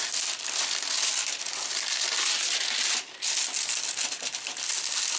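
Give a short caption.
Sheet of gold foil crinkling as hands press and rub it onto a tacky journal cover and peel it back.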